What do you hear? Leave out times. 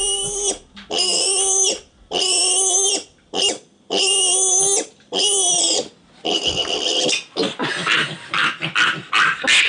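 Piglet squealing while held for a penicillin injection: about ten long, even squeals.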